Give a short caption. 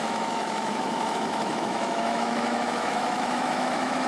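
Fordson Major tractor's engine running under load as it pulls a trailer heaped with sand over soft ground.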